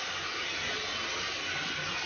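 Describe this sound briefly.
Steady rushing hiss of water flowing through the PVC piping and venturi injectors of a chemical dosing setup, which draw chemical from the tanks through thin suction tubes.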